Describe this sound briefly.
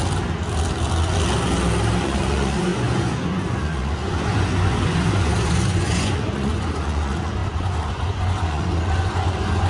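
Monster truck engine running loud and revving up and down repeatedly as the truck drives around the dirt track.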